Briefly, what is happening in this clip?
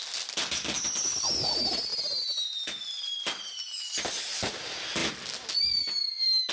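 Fireworks firing in quick succession: a string of whistling shots, each whistle falling in pitch, over sharp bangs and crackling.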